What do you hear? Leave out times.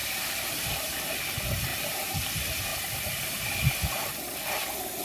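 Jet of water from a handheld spray gun hissing steadily as it blasts mud off a plastic toy crocodile over a plastic tub.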